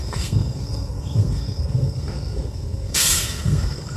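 Insects chirring in a steady high tone over a low uneven rumble, with one short loud hiss a little past three seconds in.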